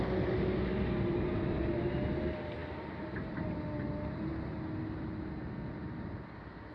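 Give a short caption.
CAT M315D wheeled excavator's diesel engine running steadily as it digs sand.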